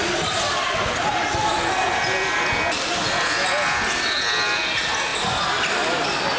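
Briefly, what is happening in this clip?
Live sound of an indoor basketball game: a ball bouncing on the hardwood court, sneakers squeaking several times, and players and spectators calling out, all echoing in the gym.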